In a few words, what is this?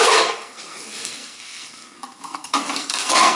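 wall scraping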